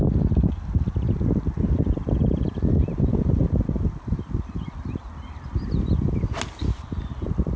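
Wind buffeting the microphone, then near the end a single sharp click as an iron strikes a golf ball off the tee.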